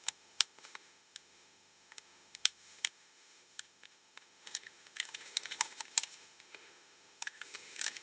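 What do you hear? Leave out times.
Small screwdriver scraping and clicking against the rivets and metal body of a diecast toy truck as it is worked loose, with the model knocking lightly in the hands. Irregular sharp clicks and scratches come in clusters, with short quiet gaps.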